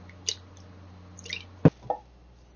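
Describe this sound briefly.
Marinade being mixed in a glass bowl: soy sauce poured in with splashing and dripping, and seasonings spooned in. Scattered sharp taps and clinks of spoon and containers against the glass run over a low steady hum.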